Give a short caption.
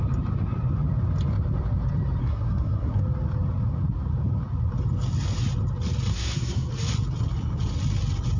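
Car driving in city traffic, heard from inside the cabin: a steady low rumble of engine and road noise.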